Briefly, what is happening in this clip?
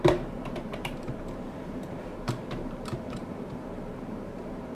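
Computer keyboard keys and mouse buttons clicking at scattered intervals, about a dozen clicks.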